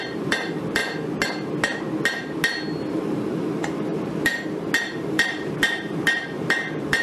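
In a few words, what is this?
hammer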